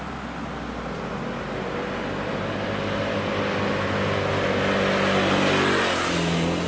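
Motor scooter approaching and passing close by, its engine growing steadily louder and then dropping in pitch as it goes past about five and a half seconds in.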